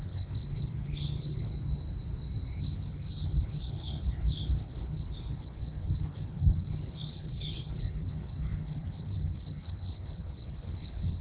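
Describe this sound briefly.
High-pitched, steady chorus of insects.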